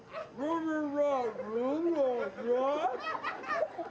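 A person's voice making a string of long, wavering wordless cries, each sliding up and down in pitch.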